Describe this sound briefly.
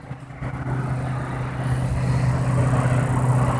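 Homemade Bedini pulse motor running, its rotor spinning under a coil pulsed by an N-channel MOSFET with a reed-switch trigger.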